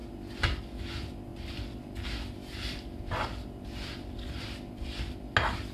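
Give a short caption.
Plastic slotted spatula stirring sugar-coated strawberry pieces in a nonstick pan.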